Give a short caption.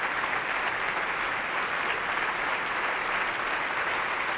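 Opera-house audience applauding steadily, greeting the conductor at the podium.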